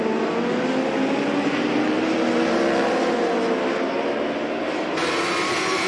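Several endurance-racing superbikes running at high revs, their engine notes overlapping and shifting in pitch as they pass. About four and a half seconds in, the sound changes abruptly to a single bike's engine heard from its onboard camera.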